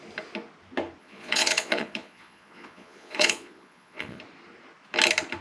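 Hand ratchet wrench clicking in several short bursts as a bolt is turned into a nut.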